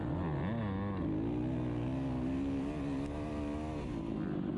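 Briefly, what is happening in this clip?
Motocross bike engine running hard, its pitch rising and falling again and again as the throttle is opened and closed through the turns and straights of a dirt track.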